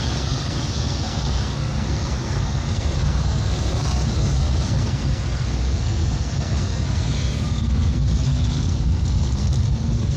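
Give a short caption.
Suzuki Carry 1000's small four-cylinder engine running steadily on the move, heard from inside the cab, with a constant low rumble under road and wind noise.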